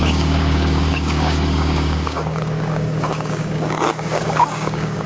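Car engine idling at the exhaust with a steady low hum; about two seconds in it gives way abruptly to another idling car whose hum sits higher.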